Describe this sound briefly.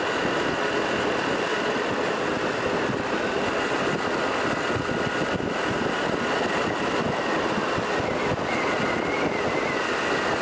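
Steady motor-vehicle engine and road noise.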